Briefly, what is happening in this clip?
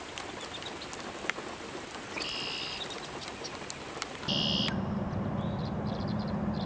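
Outdoor ambience with birds chirping and calling on and off over a steady background noise.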